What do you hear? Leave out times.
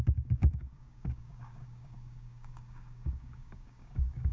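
Typing on a computer keyboard in two quick runs of keystrokes.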